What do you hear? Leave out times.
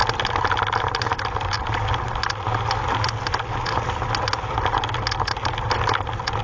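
Mountain bike rolling over a loose, rocky gravel trail: a constant rattling and clicking from the bike and its tyres on the stones, over a steady low rumble.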